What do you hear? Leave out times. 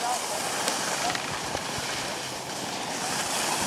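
Skis sliding and scraping over hard-packed snow through a series of turns, with wind rushing over the microphone.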